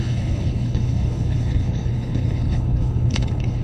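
Steady low mechanical hum, like a motor running, with a faint hiss that fades out a little before three seconds in and a single short click just after.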